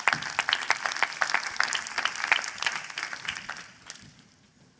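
Audience applauding: many hands clapping together, thinning out and dying away about four seconds in.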